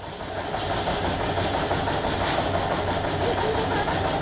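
A machine running steadily, a low hum under a hiss, building up over the first second and then holding level.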